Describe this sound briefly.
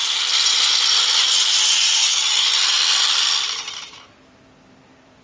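Tools and metal parts handled on a table: scattered clicks and clinks throughout.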